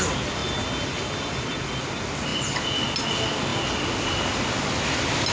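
A metal spoon clinking against a bowl a few times while eating, the sharpest clink just after the start, over a steady hum of street traffic.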